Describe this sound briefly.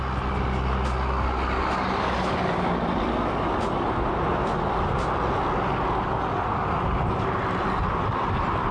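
Road traffic passing steadily.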